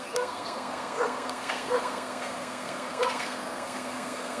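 A dog barking four times, short sharp barks at uneven intervals, over the steady hum of JCB 418S wheel loaders working the maize silage clamp.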